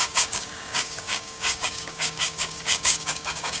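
A soft pastel stick scratching across textured pastel paper in many quick, short, irregular strokes, faint.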